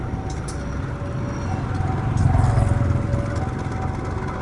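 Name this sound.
level crossing alarm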